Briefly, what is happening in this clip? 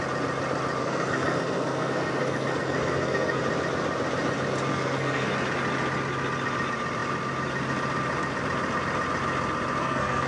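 Semi-truck diesel engine idling steadily.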